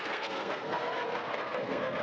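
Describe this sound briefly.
IAR 99 Soim jet trainer's Rolls-Royce Viper turbojet running loud and steady in a display flyby, a continuous jet rush whose tone sweeps slowly up and down as the aircraft passes.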